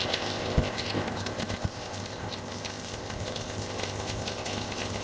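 Dried fish (daing) sizzling and crackling steadily as it fries in oil in a frying pan. A few dull knocks, the loudest about half a second in.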